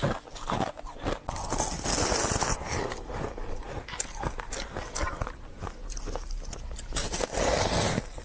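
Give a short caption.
Close-miked chewing of a mouthful of shaved ice: a fast run of crisp crunches.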